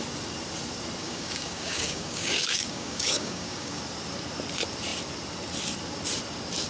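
Large green onion stalks being split and cut with a chef's knife on a plastic cutting board: a string of short, crisp crunching and scraping sounds, the longest and loudest about two and a half seconds in, then several quicker ones toward the end.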